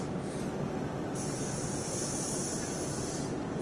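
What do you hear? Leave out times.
Air-powered load balancer hoist hissing as its pendant buttons raise and lower a hooked load.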